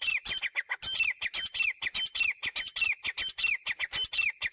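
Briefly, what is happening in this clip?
Female grey francolin calling.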